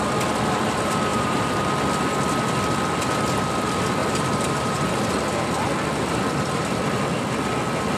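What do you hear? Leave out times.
Rice combine harvester running steadily as it cuts rice, heard from the driver's seat: a dense, even engine and machinery noise with a steady high whine.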